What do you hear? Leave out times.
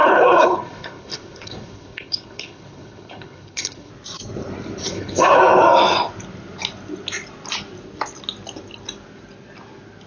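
Close-miked eating sounds as creamy macaroni and cheese is scooped from a glass bowl and chewed: small scattered clicks of the fork and spoon.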